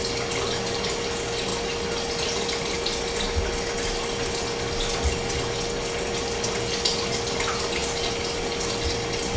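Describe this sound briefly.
Steady hiss with a constant mid-pitched hum and scattered faint clicks: background noise with no distinct event.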